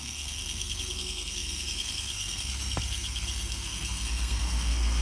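Chorus of insects chirring steadily in a fast, even pulse, with a low rumble underneath that grows louder near the end.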